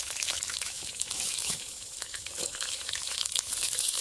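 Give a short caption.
Pork ribs frying in a lidded pan over a wood fire.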